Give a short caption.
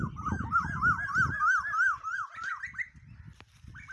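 Asian koel calling.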